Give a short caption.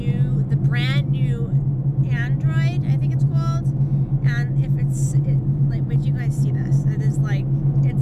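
Steady low hum of a car heard from inside the cabin, running evenly under a woman's talking.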